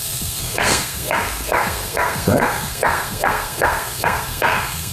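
Chef's knife slicing a carrot into thin rounds on a wooden cutting board: about eleven sharp, even knocks at roughly two and a half a second, starting about half a second in.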